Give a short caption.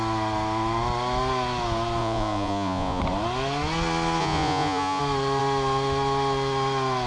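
Chainsaw running at working revs, its pitch rising and falling as it is pushed into the wood.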